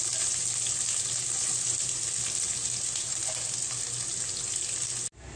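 Sliced onions sizzling in hot ghee in a kadai, a steady hiss full of fine crackles; it cuts off abruptly near the end.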